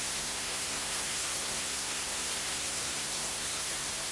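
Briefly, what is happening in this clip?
Loud, steady white-noise static hiss, brightest in the high end.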